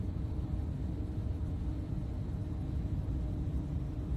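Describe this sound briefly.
Steady rushing wind and sea noise aboard a ship at sea, heaviest in the low rumble, with a faint steady hum underneath.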